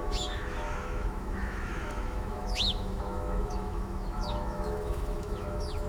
Tempelhofer Park, Berlin - sparrows in a rose hip bush
fluttering sparrows in a rose hip bush, Sunday churchbells, a sound system in the distance
(Sony PCM D50, DPA4060)
Berlin, Germany, 12 October 2014